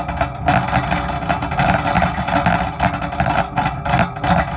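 Metal wire shopping cart being pushed across a store floor, its basket and wheels rattling loudly and continuously, heard from inside the cart.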